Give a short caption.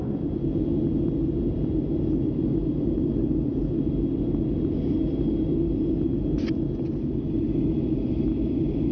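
Steady in-flight cabin noise of a Boeing 737-800 heard from a window seat: an even roar of airflow and jet engines, heaviest in the low range, with a faint steady high whine over it.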